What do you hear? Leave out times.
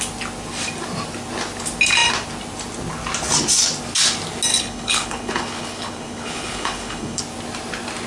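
Boiled crayfish being shelled by hand and eaten: irregular cracks and snaps of the shells, small clicks and chewing.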